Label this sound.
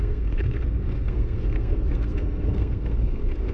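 footsteps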